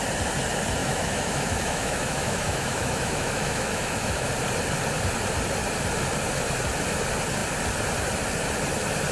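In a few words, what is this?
waterfall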